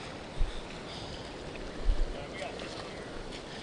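Flowing river water around wading legs, a steady rushing noise, with wind buffeting the microphone in low rumbling bumps about half a second and two seconds in.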